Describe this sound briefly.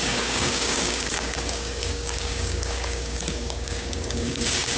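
Footsteps and scattered clicks and knocks of a handheld phone camera being carried from room to room, over a faint steady hum.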